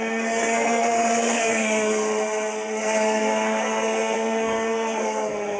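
Yamaha KT100 100cc two-stroke cadet kart engine running at high revs on track, a buzzing whine of nearly steady pitch that swells louder about half a second in and again halfway through, then eases as the kart pulls away.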